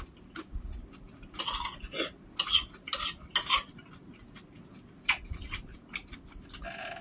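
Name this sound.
spoon and bowl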